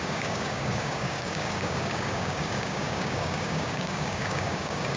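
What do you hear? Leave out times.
Light, steady rain, with scattered sharp ticks of single drops.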